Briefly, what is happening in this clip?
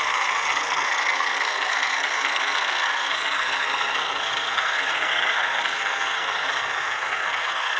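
HO scale model freight train rolling along the track.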